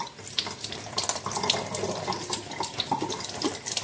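Kitchen tap running a steady stream of water into the sink, now run warm to lukewarm, with a few light clicks.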